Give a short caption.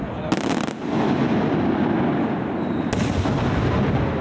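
Aerial fireworks display.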